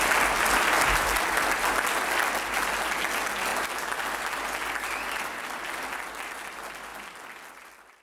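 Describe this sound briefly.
Audience applauding steadily after a speech.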